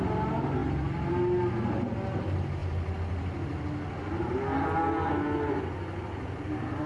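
Cattle mooing several times, long calls that rise and fall in pitch, over a steady low hum.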